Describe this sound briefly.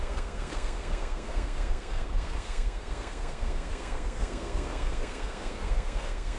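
Choppy sea waves splashing and washing.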